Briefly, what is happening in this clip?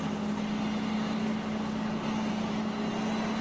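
Pushback tug's engine running steadily under load while towing an Airbus A340-300 by a towbar on its nose gear.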